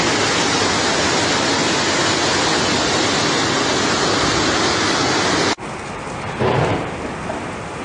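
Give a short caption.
Fast-flowing muddy floodwater rushing in a torrent.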